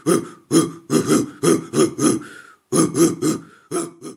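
A voice giving a rapid run of short 'boo'-like calls, about three a second in clusters. The calls stop suddenly a little before the end.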